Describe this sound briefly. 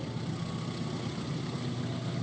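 Diesel-hauled passenger train passing close by, its wheels clattering over the rail joints.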